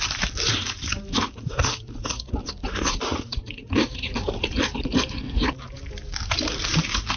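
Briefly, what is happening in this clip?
Crunching and chewing of a breaded fried chicken burger with shredded cabbage, taken in huge bites. The crisp coating gives dense, sharp crackles throughout.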